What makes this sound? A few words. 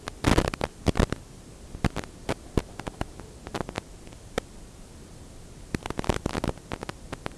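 radio static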